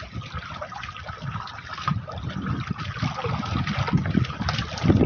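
Sea water lapping and sloshing against the side of a small wooden outrigger boat, in irregular splashes that get louder about four and a half seconds in.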